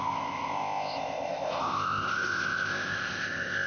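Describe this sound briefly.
Police car siren wailing slowly.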